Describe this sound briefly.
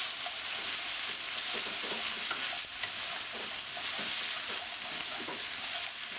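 Sliced pork and onion sizzling steadily in a hot frying pan over a gas flame, stirred with wooden chopsticks.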